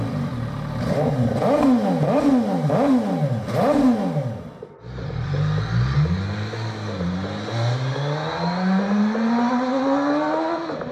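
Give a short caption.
MV Agusta Rush 1000's inline-four engine through SC-Project titanium exhaust cans, revved in several sharp blips of the throttle. After a brief break.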